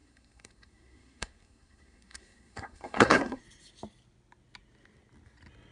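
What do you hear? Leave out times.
Small knife blades prying at the seam of a bloated Pocket Juice power bank's plastic case: faint scattered clicks and scrapes of metal on plastic.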